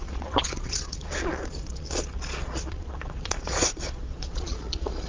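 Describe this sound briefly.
Close-miked eating: a person biting into and chewing food, with irregular crunches and clicks.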